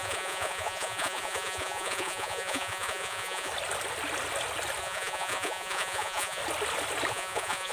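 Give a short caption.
Shallow stream water running steadily past a muddy bank, an even rushing without breaks.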